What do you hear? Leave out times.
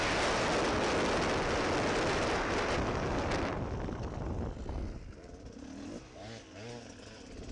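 Dirt bike engine ridden off-road, its pitch rising and falling with the throttle and gear changes.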